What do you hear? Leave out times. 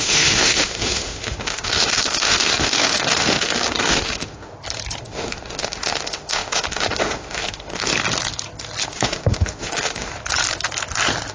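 Clear plastic wrapping crinkling and tearing as it is pulled open by hand around a small figure part.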